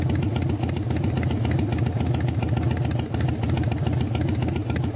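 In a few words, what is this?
motorcycle engine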